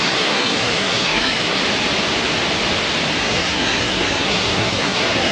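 A steady, even rushing noise, like moving water or wind, with no distinct events.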